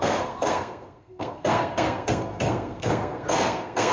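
Hammer driving nails through a corrugated metal roofing sheet into a bamboo-and-timber roof frame: a run of sharp strikes, two or three a second, each with a short metallic ring, pausing briefly about a second in.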